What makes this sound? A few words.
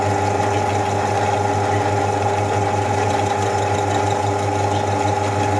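drill press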